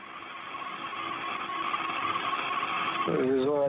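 Hiss of an open radio communications channel, growing steadily louder. A man's voice comes over the radio near the end.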